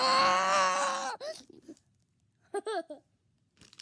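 A young girl's loud, long, high-pitched squeal held on one pitch for about a second and a half, then after a pause two short yelps about three seconds in.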